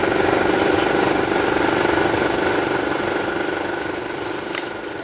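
A small motor vehicle's engine running steadily as it travels, fading away near the end, with a couple of faint clicks just before it ends.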